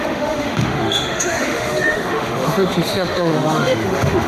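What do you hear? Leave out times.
A basketball bouncing on a hardwood gym floor during play, the strikes repeating throughout, with voices shouting in the gym.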